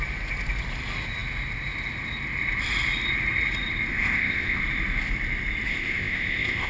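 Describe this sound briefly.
Kayak paddling on calm water: paddle strokes and water lapping at the hull, with small splashes and drips.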